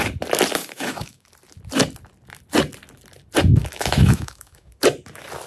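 Hands squeezing, poking and stretching a large mass of glossy slime: crackling, squelching sounds in irregular bursts that stop near the end.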